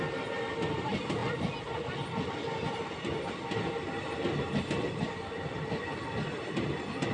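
Indian Railways passenger coaches rolling past close by, a steady rumble of steel wheels running on the rails.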